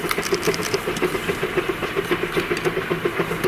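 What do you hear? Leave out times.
Two-foot gauge steam locomotive approaching slowly with its train, its exhaust beating in a fast, even pulse.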